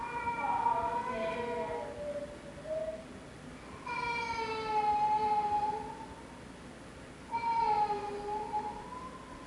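A toddler crying in three long, drawn-out wails, heard over the lecture hall's playback of a lab video.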